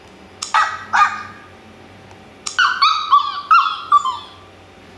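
Recorded puppy yips and yelps played from a dog-sounds soundboard app through a tablet's speaker. There are two short yips about half a second in, then a quick run of about six high yelps between two and a half and four and a half seconds in, and another bark starts right at the end.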